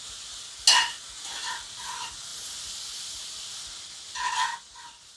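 Mushrooms, onion, carrot and garlic sizzling in a cast-iron frying pan while a metal spoon stirs them, scraping across the pan a few times. The loudest scrapes come about half a second in and near the end.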